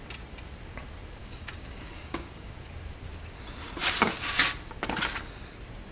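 Small metal clicks and taps from hand tools and the engine's metal parts being handled during disassembly, then a louder burst of metal rattling and scraping about three and a half seconds in that lasts a second and a half.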